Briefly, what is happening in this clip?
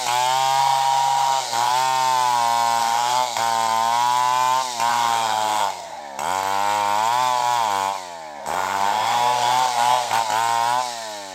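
Stihl two-stroke chainsaw running at high revs while cutting logs, its pitch dipping briefly now and then.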